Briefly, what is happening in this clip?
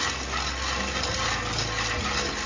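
Raw peanuts being dry-roasted in a pan without oil, stirred continuously so they rattle and scrape against the pan in a dense, steady stream of small clicks.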